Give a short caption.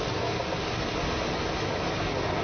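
A load of dark rock sliding and pouring from the raised bed of a giant mining dump truck, a steady loud rushing rumble.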